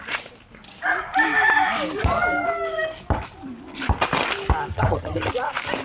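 A rooster crowing once, a long call of about two seconds that falls in pitch at the end. It is followed by several sharp knocks.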